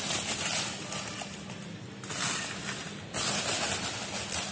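Plastic bag crinkling and dried red chillies rustling as a hand grabs them from the bag, louder in two stretches in the second half.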